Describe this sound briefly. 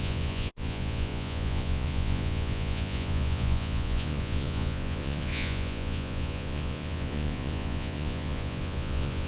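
Steady road noise inside a moving SUV's cabin at highway speed in the rain: tyres on wet pavement and rain on the body, over a low rumble.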